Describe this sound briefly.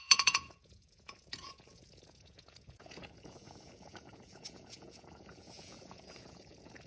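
A metal slotted spoon stirs and scrapes inside a cast-iron pot of simmering food, clinking against the rim.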